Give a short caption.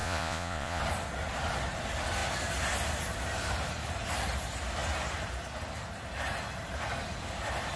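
Intermodal freight train of flatcars carrying truck trailers rolling by.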